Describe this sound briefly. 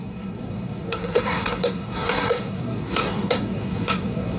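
Metal clinks and taps as a car starter motor's armature is handled in a steel fixture.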